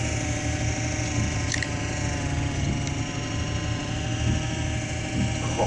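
A boat's engine running steadily with an even hum, and a single short click a little under one and a half seconds in.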